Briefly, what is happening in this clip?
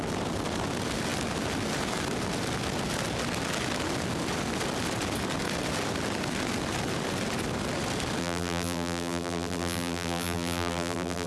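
Heavy wind blowing across the microphone of a boat-mounted camera, a loud steady rushing over water streaming past the hull of a sailboat heeled in strong wind.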